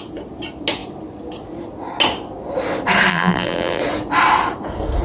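Wooden chopsticks clicking a few times against a steel plate while trying to grip a round cooked egg that keeps turning away, then a loud breathy laugh a little past halfway, with softer breaths after it.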